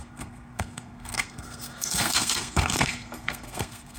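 Paper envelope and label being handled: a few faint ticks at first, then from about two seconds in a run of sharp paper rustles and clicks.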